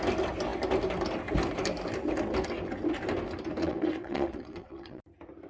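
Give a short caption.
Electric honey extractor running, its motor driving the basket of honey frames round inside the stainless drum with a steady mechanical hum.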